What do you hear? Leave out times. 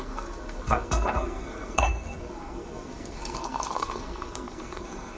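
Tea poured from a saucepan through a metal tea strainer into glass tumblers, the liquid trickling and splashing into the glass.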